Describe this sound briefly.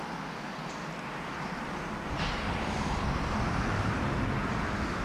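City street traffic: a steady wash of passing cars.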